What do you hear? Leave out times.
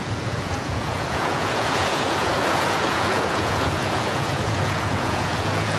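Motor yachts running past through choppy water.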